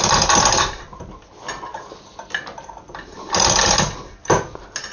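Hand-operated chain hoist being hauled: two bursts of fast metallic rattling as the chain runs through, one at the start and one about three and a half seconds in, with a single sharp clack just after the second burst.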